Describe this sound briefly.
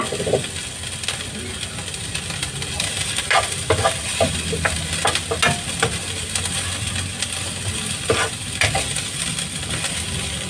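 Metal spatula scraping and tapping against a nonstick frying pan as garlic and onion sauté in oil with a faint sizzle.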